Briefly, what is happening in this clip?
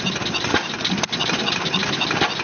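Small antique single-cylinder hit-or-miss engine running steadily and belt-driving a scroll saw.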